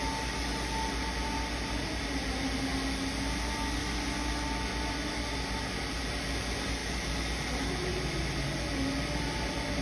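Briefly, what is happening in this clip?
Motor-driven grinding wheel running steadily, with a steel knife blade ground against its rim at times; wavering tones come and go over the steady running noise.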